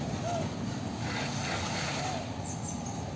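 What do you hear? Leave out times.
A whole banana tree being dragged by an elephant over a paved path: a continuous scraping and rustling of trunk and leaves on the ground.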